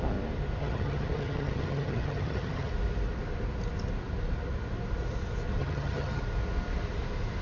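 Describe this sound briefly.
Steady low rumble of a large store's background noise.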